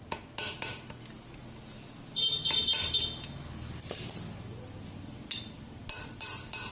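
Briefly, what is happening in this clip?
Scattered metal-on-metal clinks and knocks from the gear housing and spindle of an angle grinder's gear head being handled and set on a steel pipe.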